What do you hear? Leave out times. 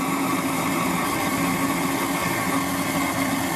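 Homemade single-jet propane burner running with a steady rushing flame noise.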